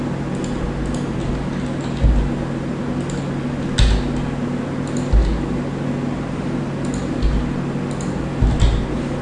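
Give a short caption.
Computer keyboard and mouse clicks, scattered and irregular, from hotkey-driven mesh editing in Blender. They sit over a steady low electrical hum.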